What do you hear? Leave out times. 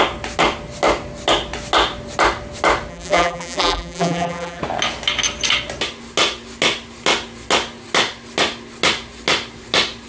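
Hammer tapping a wrist pin through the side service hole of a Subaru flat-four block into the piston.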